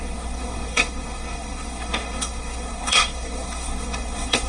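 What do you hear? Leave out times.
A handful of sharp clicks and taps from metal parts inside a reel-to-reel deck's chassis as a switch board and motor are fitted by hand, irregularly spaced.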